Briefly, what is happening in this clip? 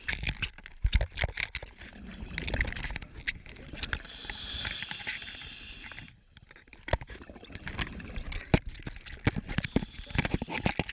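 Scuba diver breathing through a regulator underwater, about four breaths. Each breath is a hiss on the inhale.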